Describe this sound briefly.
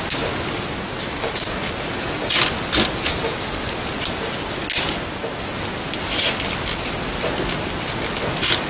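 Folded paper triangle units of a modular 3D origami model handled and pressed into place by hand: scattered, irregular light clicks and taps of stiff paper.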